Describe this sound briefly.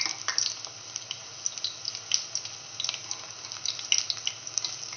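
Split chickpea fritters sizzling and crackling in hot oil in a pan, a steady hiss broken by scattered sharp pops.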